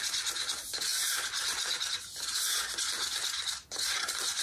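A stick stirring thick acrylic pouring paint in a small cup, scraping quickly and rhythmically against the cup's sides and bottom, with a few brief pauses.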